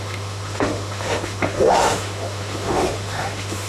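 Wooden spatula stirring thick, ghee-rich suji (semolina) halwa in a pan: a few soft, faint scrapes and squelches over a steady low hum. The halwa is cooked to the stage where the ghee separates out.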